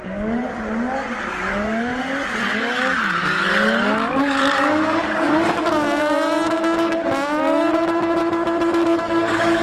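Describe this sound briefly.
BMW E30's M20 straight-six revving hard over and over, its pitch climbing and dropping, with long steady holds at high revs, as the rear tyres spin and squeal on the paving.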